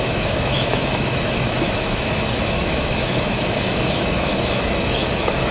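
Steady outdoor background noise: an even hiss with faint, constant high-pitched tones and a few faint short chirps. No dove calls.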